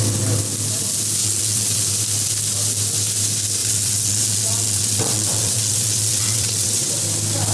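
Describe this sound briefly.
Minced-meat ćevapi, pljeskavica, chicken and red peppers sizzling on a charcoal grill grate.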